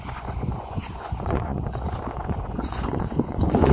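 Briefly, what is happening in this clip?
Water splashing as a German shepherd swims and wades in shallow sea water, mixed with wind on the microphone.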